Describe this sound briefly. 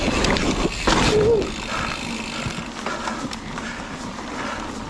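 Mountain bike riding fast downhill on a dirt trail: wind rushing over the camera microphone, mixed with tyre and rattling noise from the bike.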